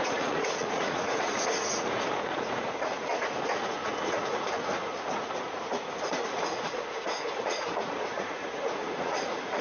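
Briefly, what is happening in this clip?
Passenger train coaches rolling through a junction on a curve, their wheels clattering irregularly over rail joints and points above a continuous rumble.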